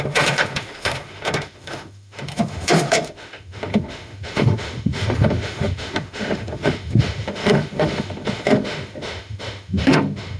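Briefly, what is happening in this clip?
Clicks, knocks and scrapes of a tractor's hinged metal fuel-filler flap being opened and its tank cap being unscrewed.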